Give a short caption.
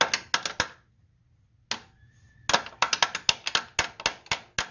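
Tool tapping on the connecting-rod bearing cap of a Honda B18B engine to knock the cap loose from the crankshaft, where the bearing has spun. A few sharp taps, a pause.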